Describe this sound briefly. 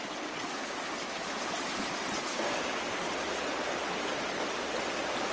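Shallow river rushing steadily over rocks.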